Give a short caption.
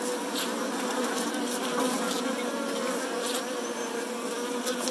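A package of Saskatraz honeybees buzzing in a steady, even hum, with a few faint ticks.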